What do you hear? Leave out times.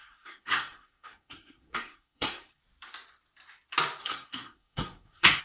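A series of irregular wooden knocks and clunks from a plywood cabinet on wheels being handled: its doors, latches and panels bumping.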